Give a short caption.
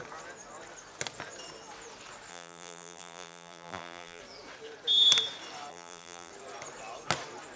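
Nohejbal rally on a clay court: the ball being kicked and bouncing, giving sharp knocks scattered through.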